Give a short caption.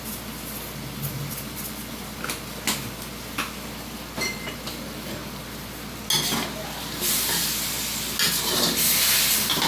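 Chicken pieces sizzling in a metal wok while a metal spatula stirs them, scraping and clanking against the pan.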